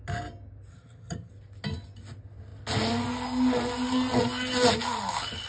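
Hand-held immersion blender running in a stainless steel beaker, blending sugar with lemon juice and vanillin to refine the sugar's grain. A few light knocks come first; the motor starts about halfway in with a steady whirr and its pitch drops as it winds down near the end.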